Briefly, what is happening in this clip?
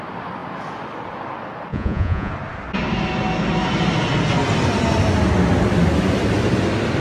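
Jet airliners flying low overhead and landing, their engines a loud, steady jet rush, with the sound changing abruptly at several cuts between clips.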